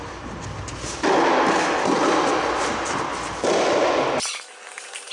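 Tennis balls struck with rackets during a rally, the sharp hits echoing in a large hall over a loud steady hiss.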